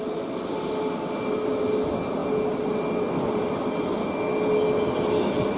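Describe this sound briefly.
Boeing 737-8 MAX's CFM LEAP-1B turbofan engines running at taxi power, a steady whine over a broad jet noise. It grows steadily louder as the jet rolls closer.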